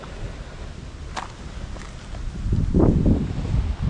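Wind buffeting the microphone in a low rumble, swelling into a stronger gust about three seconds in, with a single light click about a second in.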